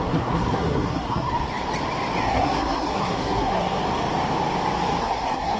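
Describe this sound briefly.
Racing go-kart's motor running at speed, heard from onboard the kart, its pitch rising and falling slowly as the kart brakes for corners and speeds up again.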